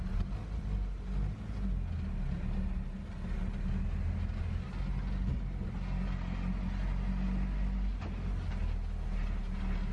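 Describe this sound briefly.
Vintage Bedford van's engine running as it is driven, heard from inside the cab, with a steady low drone whose pitch rises and falls a few times.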